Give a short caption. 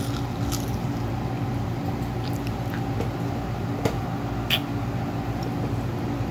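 A baby chewing watermelon: a few short wet mouth smacks and clicks.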